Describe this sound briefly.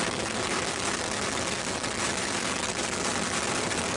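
Car engine pulling hard at highway speed in a roll race.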